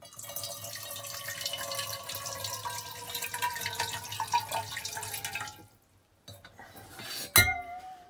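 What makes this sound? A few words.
water pouring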